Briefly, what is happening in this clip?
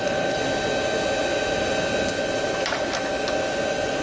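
A valve grinder's motor runs steadily.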